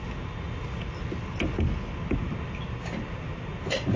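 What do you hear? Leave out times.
Streetcar running with a steady low rumble and scattered knocks.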